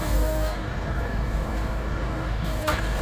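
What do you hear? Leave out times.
Compact track loader's diesel engine running under load.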